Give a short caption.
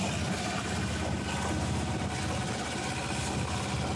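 Small Mitsubishi marine diesel engine (750 cc, 18 hp) running steadily, pushing a small open boat along, over the rush of water; its note shifts slightly a few times.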